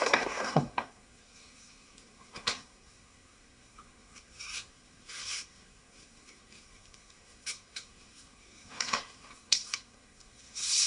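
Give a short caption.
Wooden parts of a pasta drying rack being handled.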